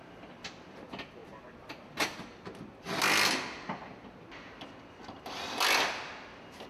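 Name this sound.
power tool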